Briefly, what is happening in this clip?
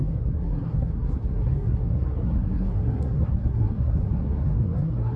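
Steady low road noise inside a car's cabin cruising at highway speed.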